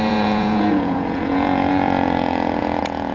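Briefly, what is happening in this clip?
The 50cc petrol engine of a radio-controlled Extra 330 model aeroplane running in flight overhead.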